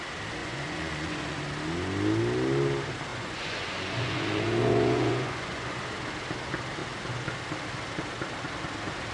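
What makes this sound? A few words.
crossing bell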